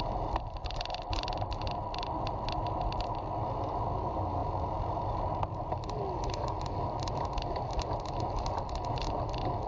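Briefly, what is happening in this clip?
Steady rushing wind and road noise on a cyclist's action camera while riding, with frequent sharp clicks and rattles over the top.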